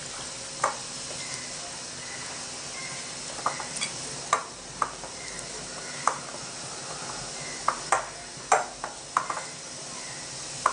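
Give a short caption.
Hands mixing and kneading a wet flour dough in a glass bowl: irregular sharp clicks and knocks of fingers and the bowl against the glass and countertop over a steady hiss, with a couple of brief ringing clinks of a steel bowl against the glass.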